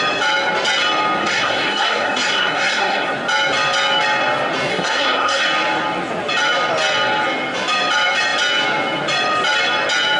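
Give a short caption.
Church bells ringing a continuous peal, strike after strike over their lingering ringing tones.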